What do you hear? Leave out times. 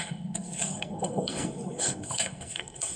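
Crumpled paper towel rubbing wet acrylic glaze off an art journal page, wiping it back to lift the colour.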